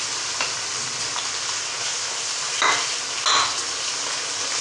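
Hot oil sizzling steadily as blended tomatoes fry with browned onions in a pan, stirred with a spatula. There are two louder, short clatters of the spatula against the pan about three seconds in.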